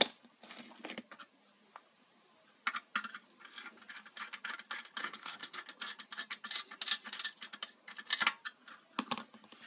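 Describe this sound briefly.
Small handling noises of wiring work on an electric hob's terminal block.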